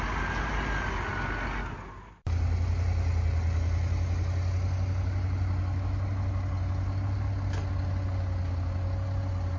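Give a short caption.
Heavy diesel engines of earthmoving machines running steadily.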